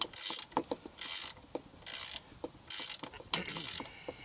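17 mm ratcheting wrench clicking in short runs on the back-swings, about five strokes a little under a second apart, as the top nut of a strut assembly is loosened with an Allen wrench holding the shaft.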